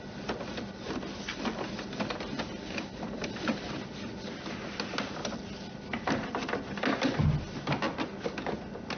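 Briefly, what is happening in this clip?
Cloth wiping and rubbing over the plastic casing of an all-in-one printer, with scattered light taps and clicks of hands and cloth on the plastic and a few sharper knocks.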